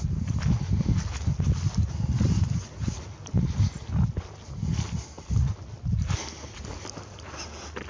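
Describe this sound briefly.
Footsteps of a person walking over dry grass and a trail.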